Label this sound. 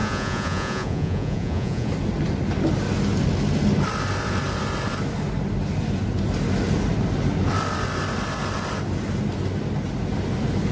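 sewing machine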